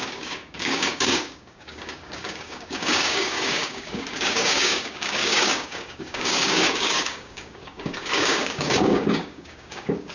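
Christmas wrapping paper being torn and ripped off a cardboard gift box by hand, in a series of separate rustling rips about a second apart.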